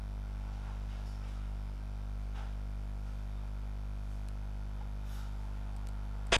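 Steady low electrical hum. About two-thirds of the way in comes one sharp click: the move sound of a xiangqi piece landing on its square.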